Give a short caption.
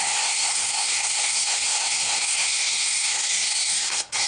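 Cordless drill running a stepped drill bit in several short bursts.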